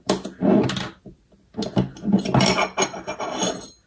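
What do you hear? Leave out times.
A third-generation Glock pistol being field stripped by hand.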